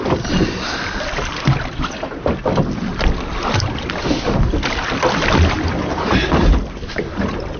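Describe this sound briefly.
Water slapping against a small boat's hull with wind on the microphone, broken by scattered knocks and clicks of gear being handled aboard.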